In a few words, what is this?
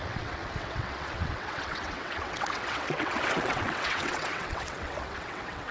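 water splashing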